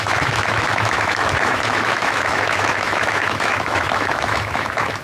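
Audience applauding, many hands clapping together. The clapping thins out near the end.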